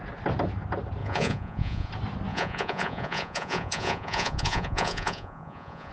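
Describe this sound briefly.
Hand screwdriver working screws out of a TV wall mount: a few sharp metallic clicks.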